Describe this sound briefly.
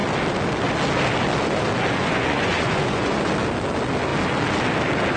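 Steady wind rushing over the microphone of a camera carried by a cross-country skier gliding downhill along a snowy trail.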